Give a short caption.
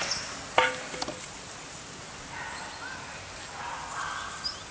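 Several sharp knocks or clicks.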